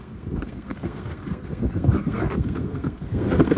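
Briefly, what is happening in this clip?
Dog sled running over a packed snow trail behind a team of sled dogs: the runners scrape and crunch on the snow amid the dogs' footfalls, with wind buffeting the microphone.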